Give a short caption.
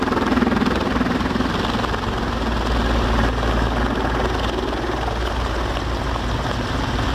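Military helicopter in flight.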